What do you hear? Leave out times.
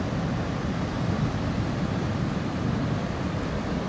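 Steady rush of choppy, moving water, with some wind noise on the microphone.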